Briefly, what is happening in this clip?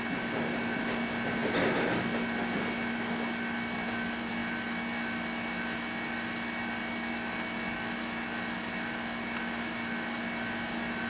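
Steady electrical hum made of several constant tones over a faint hiss.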